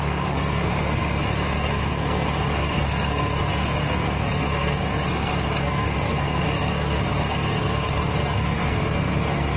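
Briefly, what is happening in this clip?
A traditional dhow's inboard engine idling, with a steady, even low hum.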